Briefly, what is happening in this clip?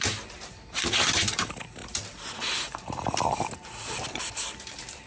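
A French bulldog's claws clicking and scrabbling on a wooden tabletop during rough play.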